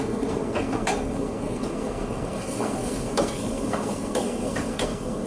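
Pad thai noodles sizzling in a hot steel wok while a metal ladle stirs them, clinking sharply against the wok several times.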